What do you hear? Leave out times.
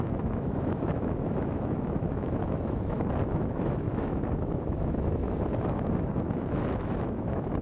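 Steady, loud wind rushing over the microphone of a rider on a moving electric scooter.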